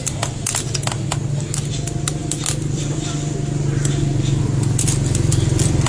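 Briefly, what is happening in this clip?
Light metallic clicks and clinks of hand tools on a small motorcycle engine's valve gear as a feeler gauge is worked between the rocker arm and valve to check the valve clearance.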